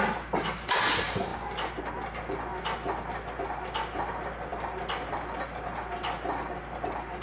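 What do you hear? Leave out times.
International Harvester 10 hp Famous stationary engine running unloaded.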